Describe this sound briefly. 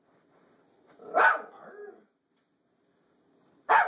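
Toy fox terrier barking at a fake deer.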